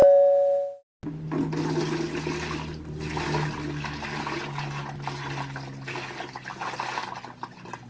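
A two-note ding-dong chime, the second note lower, then a moment later water poured from a container splashing steadily over a face.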